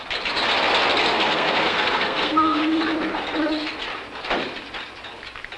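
Steady mechanical rattling and rushing from a motorized wall display panel being moved into view. It fades out about four seconds in.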